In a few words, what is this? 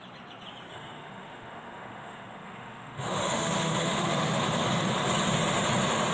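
balloon burner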